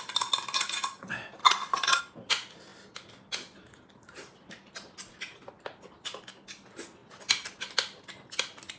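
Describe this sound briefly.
Chopsticks clicking and scraping against a small sauce jar and a metal tray of dumplings: many short, sharp clinks through the whole stretch.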